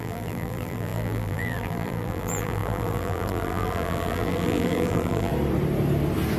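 A motor vehicle's engine running steadily, growing gradually louder, with two short high chirps about one and a half and two and a half seconds in.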